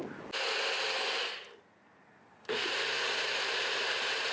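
NutriBullet personal blender running in two bursts, a short one of about a second and then a longer one of about two seconds after a brief pause, its blade chopping coconut meat in coconut water into coconut milk.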